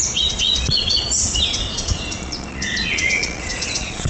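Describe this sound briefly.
Small birds chirping and singing throughout in quick, high, overlapping notes, with a few faint clicks.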